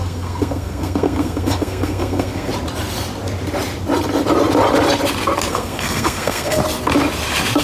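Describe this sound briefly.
A sheet of paper being folded by hand: irregular rustling, crinkling and scraping as fingers press creases and slide the paper over the desktop, with a few sharp crackles as folds are snapped flat.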